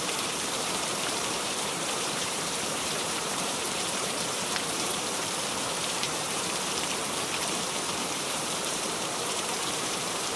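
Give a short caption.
Steady rain falling on a puddle, an even hiss of drops on water.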